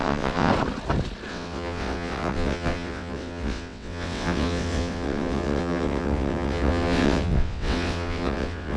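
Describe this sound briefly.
Wind rushing over the camera microphone and the tyres of an e-mountain bike rolling fast over a dirt and gravel trail, with frequent knocks and rattles from the bike as it hits roots and stones.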